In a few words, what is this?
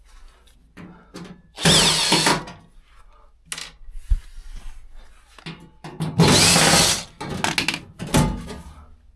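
cordless drill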